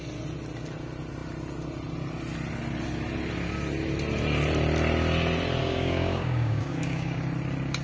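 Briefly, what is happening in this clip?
Engine running.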